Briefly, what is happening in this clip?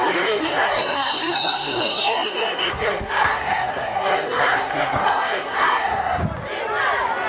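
Football crowd shouting and cheering, many voices overlapping at a steady level throughout.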